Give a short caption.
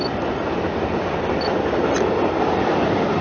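Freight train hauled by an ÖBB class 1144 electric locomotive passing through.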